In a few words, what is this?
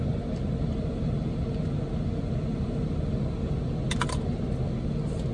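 truck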